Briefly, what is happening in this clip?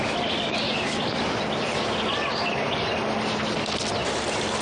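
Steady hiss of running water.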